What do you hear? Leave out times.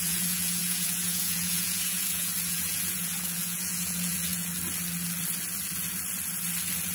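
Cooked white beans sizzling as they fry in an oiled nonstick frying pan, stirred and scraped with a silicone spatula until they dry out. A steady low hum runs underneath.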